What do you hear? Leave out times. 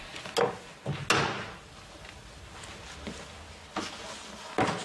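Scattered knocks and clunks of kitchen handling: a refrigerator door shut and a bottle and other things picked up and set down, about nine separate strikes.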